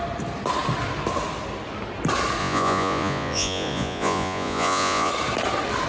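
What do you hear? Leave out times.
A pickleball rally.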